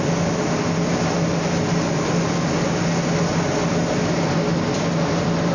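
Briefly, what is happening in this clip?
Comber waste collection system running: a centrifugal suction fan pulling air through sheet-metal ducts, a steady rush of air with a constant low hum and a fainter higher tone above it.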